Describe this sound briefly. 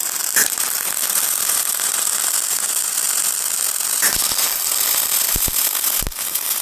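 MIG welding arc on aluminium, run with pure argon shielding gas: a steady, dense crackling hiss with spatter.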